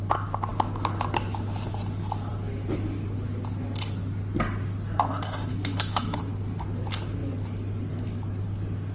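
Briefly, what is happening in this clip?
Plastic dome camera housing being handled and fitted together by hand: scattered short clicks and scrapes of plastic parts, over a steady low hum.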